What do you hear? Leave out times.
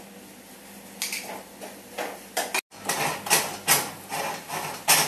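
Steel-framed stool-type coconut scraper being handled.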